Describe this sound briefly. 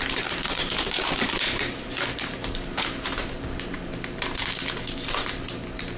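Plastic wrappers of trading card packs and boxes being torn open and crinkled, in irregular bursts of crackling with short lulls between, over a faint steady hum.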